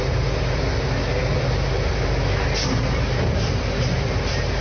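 Steady low diesel rumble from a loaded truck on a ferry's stern ramp during unloading. A few short high hisses come about three seconds in and again near the end.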